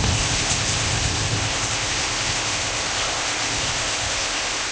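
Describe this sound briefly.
Heavy rain pouring steadily.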